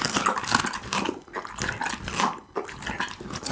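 Pit bull chewing a raw duck neck close to the microphone: dense, irregular crunching of bone with smacking of the jaws.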